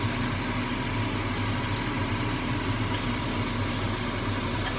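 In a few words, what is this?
ladle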